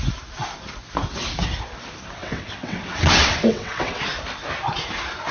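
A dog whimpering and yipping, with one loud thump about three seconds in.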